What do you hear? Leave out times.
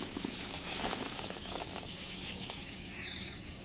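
Thin plastic bag crinkling and rustling as dried lentil nuggets are poured out of it onto a cloth.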